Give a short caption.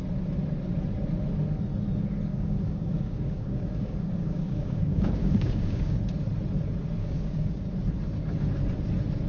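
Steady low rumble of a vehicle's engine and tyres on a potholed road, heard from on board.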